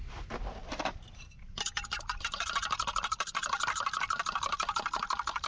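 Eggs being beaten with a fork in a stainless-steel mug: a rapid, even clinking of metal on metal that starts about one and a half seconds in, after a few light knocks.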